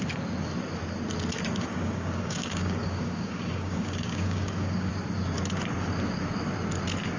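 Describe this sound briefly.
Steel scissors snipping thin notebook paper into short strips.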